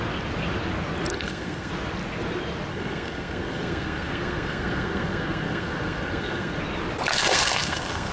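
A wild carp splashes once, briefly and loudly, near the end as it is let go into the water, over a steady low sound of moving water.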